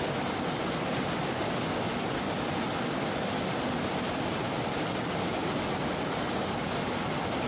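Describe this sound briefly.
Steady rush of running water, like a stream.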